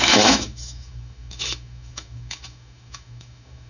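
A short rustle, then a few faint clicks of a plastic ruler and scissors being handled and set against a velcro strip on a table.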